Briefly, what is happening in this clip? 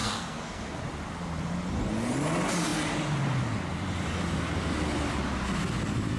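Several cars driving past one after another as they pull away from a car meet, each engine rising and falling in pitch as it accelerates and passes.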